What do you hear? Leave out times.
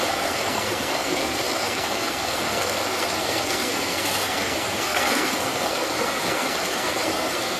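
Stream water running steadily, a continuous babble of flowing water, with a couple of brief faint knocks.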